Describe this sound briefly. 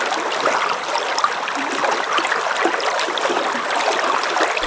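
River water flowing, a steady even rush without pauses.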